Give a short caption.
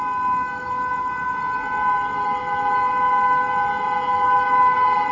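Locomotive horn of an approaching Indian Railways express train, sounding a long steady multi-tone blast.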